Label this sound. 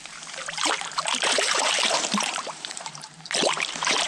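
water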